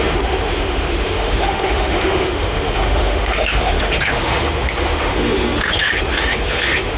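Several short, high-pitched chirps or squeaks from a small animal, in two brief clusters about three and a half and six seconds in, over a faint steady hum.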